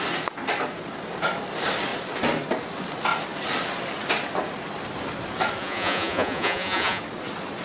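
Knife cutting raw beef on a cutting board, with hands handling the meat and bamboo skewers: irregular knocks and scrapes, about one or two a second, over a steady background noise.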